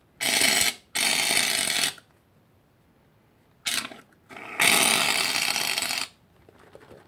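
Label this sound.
aerosol can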